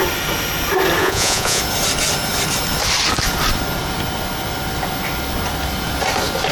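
The servo-driven axis of a MakerThink Knight 3D printer runs with a steady whine for about a second at the start, and again briefly, while the bed is being levelled. After that come several short rustles and rubs from hands working at the print bed.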